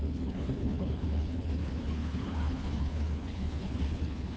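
Steady low rumble with an even hiss of rain over it, outdoors in a downpour.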